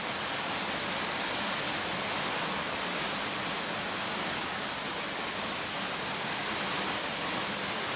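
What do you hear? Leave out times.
Steady, unbroken rushing of running water, like a small waterfall or water feature.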